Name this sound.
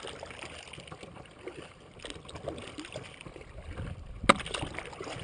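kayak paddling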